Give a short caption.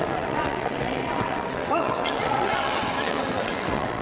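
Several people talking at once in a large sports hall, broken by scattered short thuds and slaps from karate partner drills with gloves on the mats.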